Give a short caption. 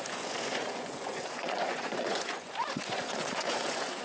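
Mountain bike riding down a dirt trail: tyres crunching over dirt and gravel, with uneven clatter and sharp knocks from the chain and frame over bumps.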